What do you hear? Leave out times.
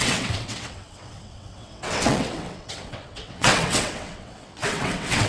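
Granular cat litter poured from a plastic bag into a plastic litter box, in several separate noisy spills.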